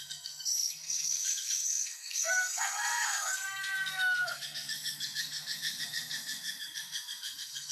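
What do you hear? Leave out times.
Swiftlet lure call played through the swiftlet house's speaker: a rapid, pulsing, high-pitched twitter that repeats without pause.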